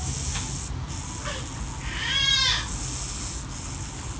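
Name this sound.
camera governor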